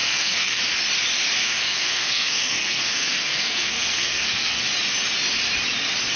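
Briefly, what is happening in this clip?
A large migrating flock of birds calling all at once.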